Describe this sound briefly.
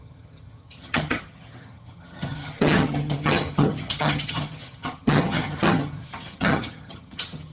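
Wooden window trim being handled and fitted against a window frame: a run of irregular knocks, taps and clatter.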